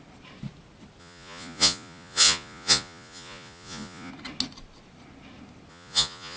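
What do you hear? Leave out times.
Sharp metallic clicks and taps of the steel parts of a small miquelet flintlock lock being handled and fitted together.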